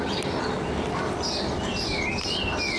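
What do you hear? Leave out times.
Saffron finch singing: several short bursts of quick, repeated chirps with pauses between them, over a faint steady hum.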